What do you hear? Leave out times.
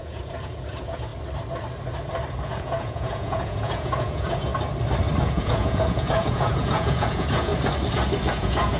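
LMS Stanier 8F 2-8-0 steam locomotive 48151 running slowly past, shunting light engine: steam hissing over a low rumble with irregular clanks from the wheels and motion.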